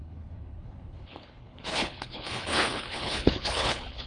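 Crinkly packaging being torn and rustled open, a run of loud crackling rustles starting about one and a half seconds in, with a couple of sharp clicks among them.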